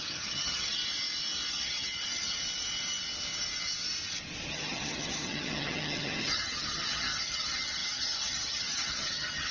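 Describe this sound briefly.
Woodmaster 2.5D CNC machining centre cutting wood with its circular saw blade and router spindle.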